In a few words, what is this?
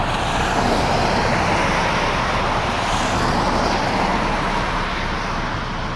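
road traffic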